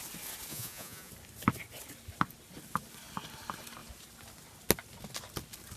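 German Shepherd puppies' claws and paws clicking and tapping on a concrete patio as they play, scattered sharp taps with a louder one about five seconds in.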